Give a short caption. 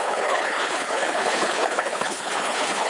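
Two Colas Rail Class 56 diesel locomotives hauling a long freight train of covered steel wagons past.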